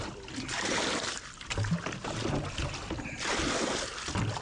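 Legs wading through shallow floodwater, the water sloshing and splashing in irregular surges with each step.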